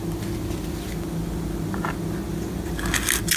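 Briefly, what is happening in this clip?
Hands handling plastic slime containers and trays: scattered short clicks, scrapes and crinkles.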